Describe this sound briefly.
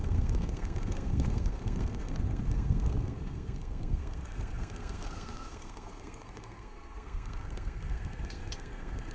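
Onboard sound of a Traxxas X-Maxx electric RC monster truck driving over rough grass. Its brushless motor and drivetrain whine, rising and falling with speed, over a heavy, uneven rumble from the tyres and chassis bouncing across the ground.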